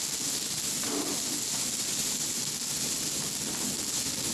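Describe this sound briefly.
Sliced onions sizzling in hot oil in a non-stick frying pan while being sautéed, with a steady hiss and a few light taps of a wooden spatula stirring them.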